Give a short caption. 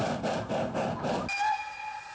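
Saddle-tank steam locomotive working hard with a train of goods wagons.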